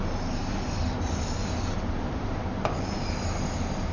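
A pen drawn across a board surface, tracing the lines of a triangle: two long strokes, the first about a second and a half long, the second starting with a light tap about three seconds in. A steady low hum runs underneath.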